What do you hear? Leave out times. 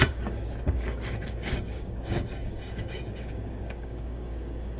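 Steady low hum of the Sub-Zero refrigerator's running machinery, with scattered clicks and knocks of metal parts being handled.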